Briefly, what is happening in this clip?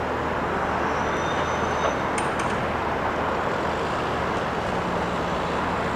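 Steady airport background noise: a continuous rushing hum with a low drone underneath.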